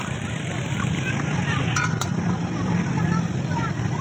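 Busy outdoor playground ambience: a steady low hum under distant people's chatter, with a couple of light clicks about two seconds in.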